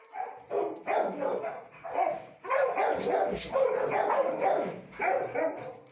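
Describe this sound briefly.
Dogs in shelter kennels barking almost without pause, bark after bark in quick succession.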